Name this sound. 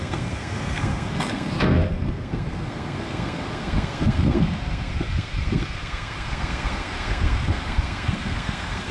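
door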